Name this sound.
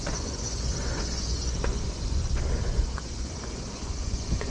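insects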